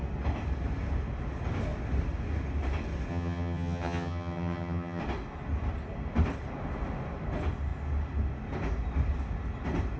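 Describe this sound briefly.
Noto Railway diesel railcar running along the line, heard from inside the car at the rear: a steady low running rumble with the wheels clicking over rail joints.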